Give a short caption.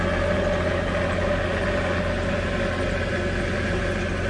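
Diesel engine of a tracked tractor running steadily under load as it pulls a tillage implement through the soil, heard close up from the tractor, with a deep, constant drone.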